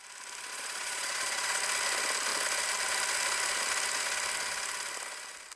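A steady mechanical whirring noise with a hissy edge, fading in over the first second, then fading down and cutting off abruptly just before the end.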